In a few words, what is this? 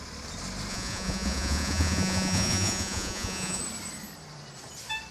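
garbage truck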